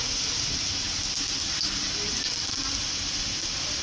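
Garlic, nigella seeds and a dried red chilli sizzling in hot oil in an iron kadai, a steady hiss with a few sharp crackles of spattering oil. This is the tempering (phoron) stage, with the garlic frying until it turns reddish.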